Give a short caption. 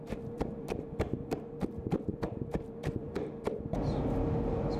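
Wooden pestle pounding banana peels and shredded paper in a large wooden mortar, mashing them into a pulp for fuel briquettes.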